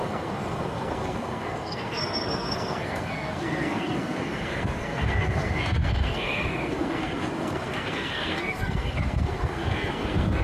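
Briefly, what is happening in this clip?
Birds calling in short, quick chirps and twitters over a steady outdoor hiss. A few low gusts of wind buffet the microphone.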